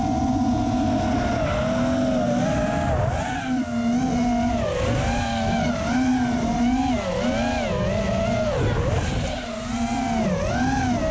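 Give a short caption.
Brushless motors and propellers of an FPV racing quadcopter, heard from its onboard camera: a continuous whine whose pitch swings up and down constantly with the throttle as it banks and turns.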